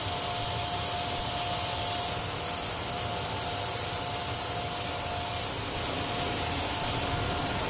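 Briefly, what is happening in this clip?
Circular knitting machines running steadily: a constant loud whirring hiss with a thin steady whine through it.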